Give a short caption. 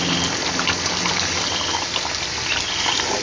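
Thick coconut-milk chicken stew simmering in a pan, bubbling and popping faintly and steadily.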